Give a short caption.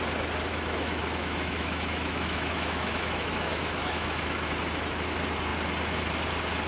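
Fire engine's engine running steadily with hoses connected: a constant low hum under a dense even rush of noise.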